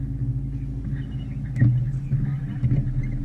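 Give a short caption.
Small boat's motor running with a steady low hum.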